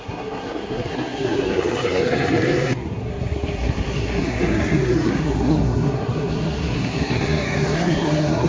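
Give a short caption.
Airliner jet engines.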